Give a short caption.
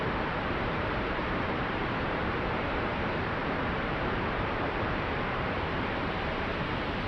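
Onboard sound of a Sonicmodell Mako RC flying wing in flight: a loud, steady rush of airflow over the camera's microphone, mixed with the propeller and electric motor.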